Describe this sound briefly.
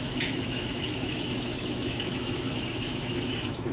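Kitchen faucet running steadily into the sink as hands are washed under the stream.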